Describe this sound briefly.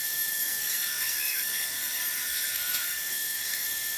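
Portable line boring machine running, its boring bar turning and cutting steel inside a hitch bore.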